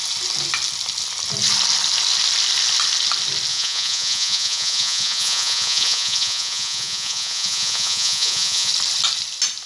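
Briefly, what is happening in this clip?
Chicken pieces deep-frying in hot oil in a kadai: a steady loud sizzle with scattered sharp pops.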